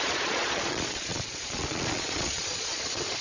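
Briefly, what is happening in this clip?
Steam car-wash wand blasting a jet of steam onto a car.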